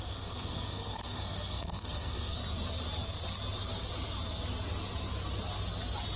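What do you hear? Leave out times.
Steady high-pitched insect chorus.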